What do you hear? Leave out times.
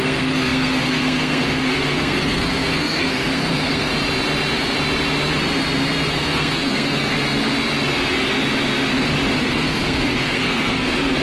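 Drone's rotors and motors whirring steadily in flight, loud and close because the drone's own onboard camera microphone picks them up; the pitch wavers slightly as the drone manoeuvres.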